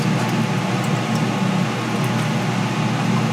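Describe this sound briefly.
Scattered bursts of rapid knocking and clattering on a hard surface over a steady low hum.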